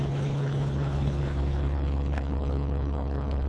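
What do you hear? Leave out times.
Cabin drone of a Xi'an MA60's Pratt & Whitney Canada PW127J turboprop and propeller in flight: a loud, steady hum made of several steady tones.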